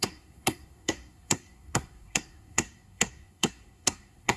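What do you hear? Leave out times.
Hatchet being used as a hammer to drive long nails into wooden chair-frame poles.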